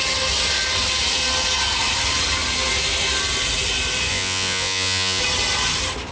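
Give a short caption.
Steam-powered sawmill's large circular saw blade ripping through a timber on the log carriage, with the carriage mechanism rattling.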